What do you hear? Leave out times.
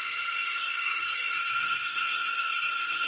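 High-speed rotary tyre buffer whining steadily as it roughens the inner liner around a puncture before patching.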